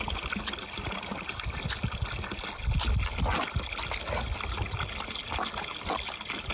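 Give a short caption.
Spring water trickling and pouring from a pipe spout into a concrete trough, with splashing and sloshing as algae is dragged out of the water with a stick.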